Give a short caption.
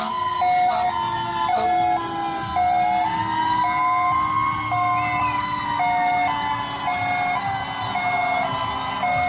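Several fire truck sirens sounding at once, their wails overlapping as they rise and fall, with a repeated on-off tone and a low siren tone slowly winding down throughout.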